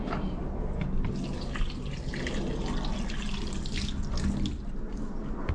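Water running from a tap into a stainless steel sink, splashing irregularly as tomatoes are rubbed and rinsed by hand under the stream.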